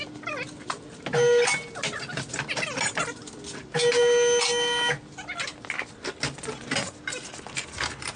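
Power tool whirring in two short bursts, about one and a half seconds in and for about a second from four seconds in, with clanks and knocks between as bolts are run out to lower the Jeep's skid plate and gas tank.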